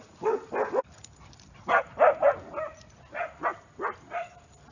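Dogs barking in play, about ten short, sharp barks in quick clusters while they chase each other.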